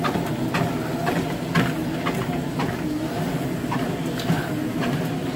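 Motorised home treadmill running at a slow walking speed, set to two: a steady motor and belt hum, with footfalls on the moving belt about twice a second.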